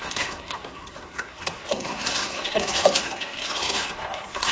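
Chana dal (split chickpeas) being scraped by hand out of a stainless steel bowl into a steel pot of water: the grains slide and rattle against the metal, with light clinks and small splashes.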